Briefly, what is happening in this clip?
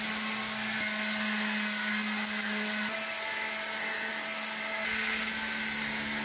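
Electric power tool running steadily on wood, with a constant whine.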